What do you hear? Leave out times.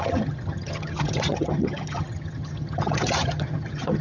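Small splashes and trickling water at the side of a small wooden boat, with irregular knocks and handling noises as a fishing handline is worked by hand.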